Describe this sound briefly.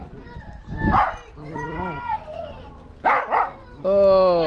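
A dog whining and yelping: several long calls that slide up and down in pitch, among short sharp ones. Voices are heard in the background.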